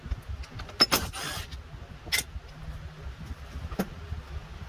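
A socket wrench rattles and clicks against metal while the battery tray's 10 mm bolts are undone: a rattling burst about a second in, then single sharp clicks.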